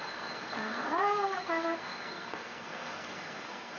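A short meow-like call about a second in, rising then falling in pitch, followed at once by a briefer, lower note.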